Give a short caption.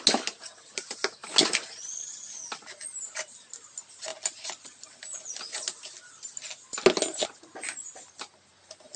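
Hand tools, bolts and small metal parts clicking, tapping and clinking irregularly against a motorcycle engine's crankcase as its side cover is unbolted and taken apart.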